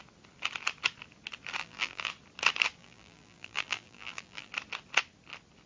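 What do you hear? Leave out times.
Plastic 3x3 speedcube being turned rapidly by hand: fast runs of clicking and clacking as the layers snap round.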